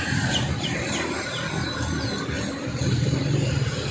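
Steady low outdoor rumble that grows a little louder in the second half, with a few short, quick falling bird chirps in the first couple of seconds.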